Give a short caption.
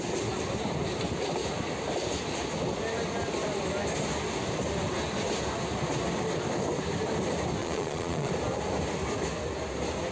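Passenger train running along the track, heard from on board a coach: a steady loud rumble of wheels and rails with many quick clicks running through it.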